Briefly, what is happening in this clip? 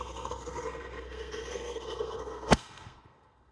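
Consumer artillery shell firing. A hissing fuse burns.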